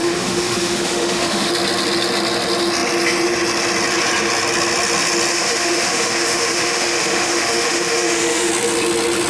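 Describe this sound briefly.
New Holland T7200 tractor running under load as it drives a rock crusher breaking up stony ground: a loud, continuous machine noise.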